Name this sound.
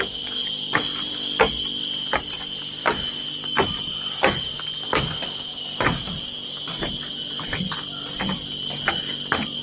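footsteps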